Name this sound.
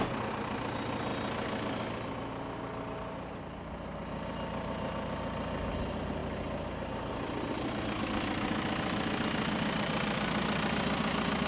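tractor engine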